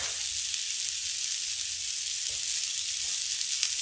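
Steady high sizzling of balls of ground beef mixed with breadcrumbs on a hot Blackstone flat-top griddle, with a couple of faint soft knocks as more are set down.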